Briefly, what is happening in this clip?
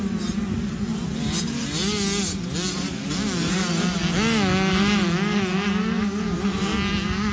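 Several small two-stroke motocross bikes racing, their engines revving up and down and overlapping as they pass.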